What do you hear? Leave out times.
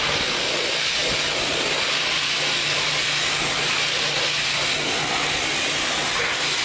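Pressure washer running, its high-pressure spray hissing against a steel tractor side panel to wash off paint and rust loosened in an electrolysis tank.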